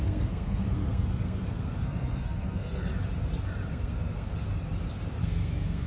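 A vehicle engine running with a low rumble that eases in the middle and picks up again near the end, with faint bird chirps in the middle.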